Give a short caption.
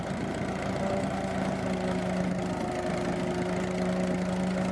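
Case Model C tractor's four-cylinder engine running steadily under load while pulling a plough through sticky soil.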